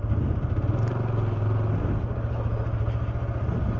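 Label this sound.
motorcycle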